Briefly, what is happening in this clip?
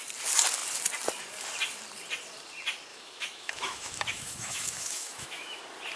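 Footsteps rustling through grass, a run of short crackly swishes.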